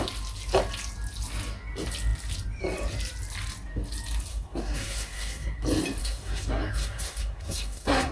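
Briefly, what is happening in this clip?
Wet squishing of a hand kneading and mixing a moist chermoula paste of chopped herbs, oil and lemon on a ceramic plate, in soft, irregular squelches.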